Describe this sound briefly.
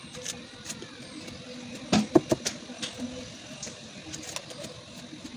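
A long kitchen knife shaving thin slices off a fresh bamboo shoot.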